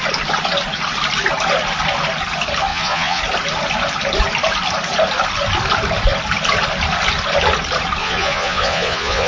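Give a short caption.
Water draining steadily into a freshly unclogged culvert, running without a break.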